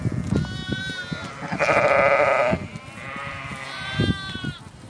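A flock of sheep bleating: several calls in turn, the loudest and longest about two seconds in and lasting about a second. Soft low knocks and rustling run underneath.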